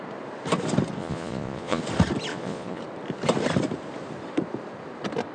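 The pull-start cord of a 25 hp outboard motor is yanked several times in short bursts, about a second apart, with the engine turning over but not catching.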